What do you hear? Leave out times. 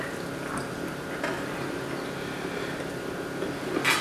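A person chewing a bite of glazed donut topped with sprinkles: soft mouth sounds with a few faint clicks.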